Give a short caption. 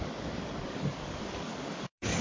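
A rocky mountain stream rushing steadily.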